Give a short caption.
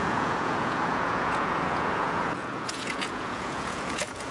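A 125cc single-cylinder pit bike engine running at a steady idle.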